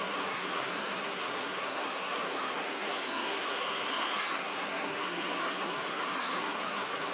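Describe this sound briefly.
Interior running noise of a light rail car in a subway tunnel: a steady hum under a constant rush.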